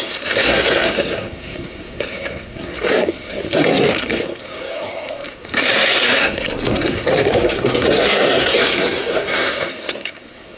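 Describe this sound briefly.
Snow hissing and scraping under a descent through powder and chopped-up snow, rising and falling in irregular surges with the turns.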